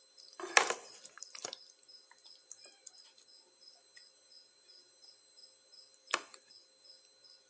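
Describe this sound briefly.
A metal spoon knocks and scrapes against an aluminium pot while creamy pasta in white sauce is stirred, in a dozen or so scattered clanks.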